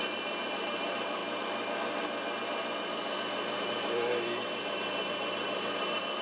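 Oliver HD300 tool grinder running, its cup wheel grinding the cutting edge of an 82-degree countersink: a steady, unbroken whine with a strong high tone over hiss.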